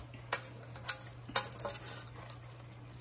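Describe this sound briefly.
A metal utensil clicking and scraping against the inside of a nonstick cooking pot of rice, with about ten sharp, irregular clinks and a few short scrapes, over a steady low hum.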